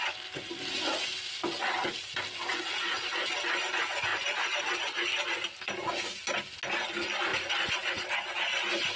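Beaten eggs sizzling in hot oil with fried onion masala, while a spatula scrapes and clinks against the metal pan in irregular strokes as the mixture is stirred.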